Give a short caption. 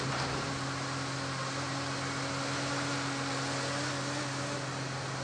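Steady mechanical hum at one constant pitch, with no revving or change in speed.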